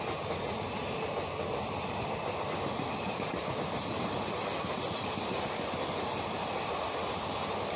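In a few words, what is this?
train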